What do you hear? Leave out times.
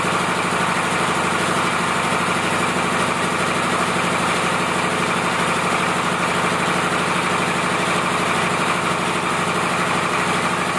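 Horizontal diesel engine being hand-cranked, its compression thumps quickening and growing louder.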